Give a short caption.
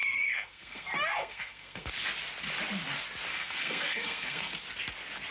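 A man and a woman struggling on dusty ground.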